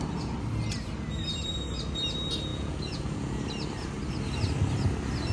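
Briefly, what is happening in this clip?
Birds chirping repeatedly over a steady low background rumble.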